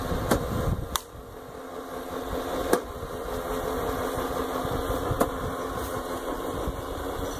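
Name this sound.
pitching machine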